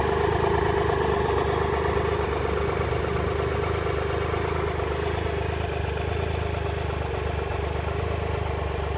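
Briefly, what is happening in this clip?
Triumph Tiger Explorer's 1215 cc three-cylinder engine idling steadily in neutral.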